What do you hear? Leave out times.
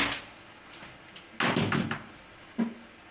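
Aluminium kitchen cabinet drawer being fitted by hand: about nine sharp knocks and bangs at uneven intervals.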